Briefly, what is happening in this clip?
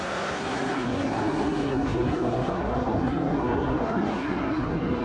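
English Electric Canberra PR9's twin Rolls-Royce Avon turbojets at take-off power as it lifts off and climbs away.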